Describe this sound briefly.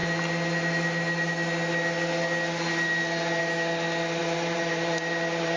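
Mazak 510C vertical machining center running with its spindle turning at a commanded 10,000 rpm: a steady hum and whine made of several even tones, the lowest at the spindle's rotation rate.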